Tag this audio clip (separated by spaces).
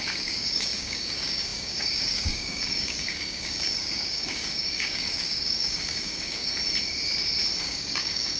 aftertherain Bijagua Costa crikets night Rica Tenorio